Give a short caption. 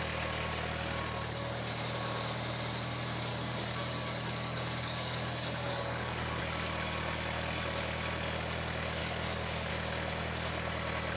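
International 474 tractor engine running steadily under way.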